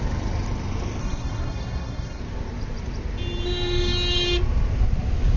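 Steady low rumble of a vehicle driving on a road, with one vehicle horn blast about a second long near three and a half seconds in.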